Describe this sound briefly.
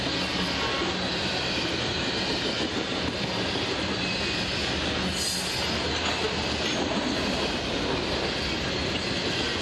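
Covered hopper cars of a freight train rolling steadily past at close range, steel wheels running and clicking over the rail joints.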